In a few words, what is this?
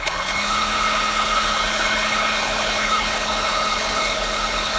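hair dryer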